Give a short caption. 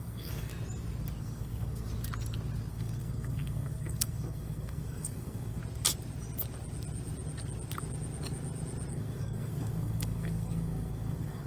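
A person eating a soft, ripe fruit: scattered short mouth clicks and smacks of biting and chewing over a low steady hum.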